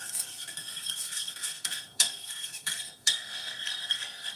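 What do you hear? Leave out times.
A metal utensil scraping and clinking around a stainless steel pot, stirring margarine and olive oil as they melt for a béchamel sauce.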